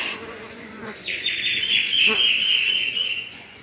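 A bird's high, trilling call lasting about two seconds, starting about a second in, with a short high chirp right at the start.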